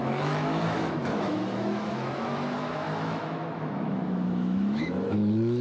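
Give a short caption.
Loud supercar engines revving and accelerating in a string of clips, the pitch climbing and dropping again and again.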